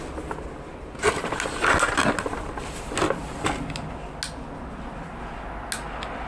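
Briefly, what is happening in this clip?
Clear plastic blister tray crinkling and crackling as it is handled and flexed while a toy robot figure is worked out of it, in three bouts with quieter pauses between.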